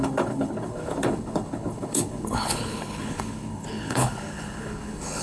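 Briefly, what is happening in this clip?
Hands working on a microwave's sheet-metal housing: scattered light clicks and taps.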